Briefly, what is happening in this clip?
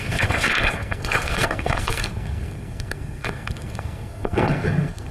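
Rustling handling noise picked up by a clip-on microphone as a plastic water bottle is taken up for a drink.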